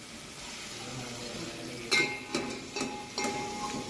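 Onion-and-spice masala sizzling as it fries in a pan while being stirred. From about halfway, a utensil knocks against the pan about five times; the first knock is the loudest and rings.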